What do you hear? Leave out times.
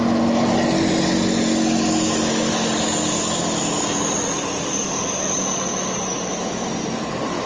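Column of T-72 tanks and military trucks driving past with engines running, a loud continuous mechanical rumble.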